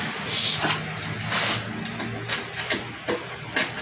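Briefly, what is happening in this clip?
Plastic terminal cover being fitted onto a three-phase electricity meter: scattered light clicks and knocks of plastic being handled and seated.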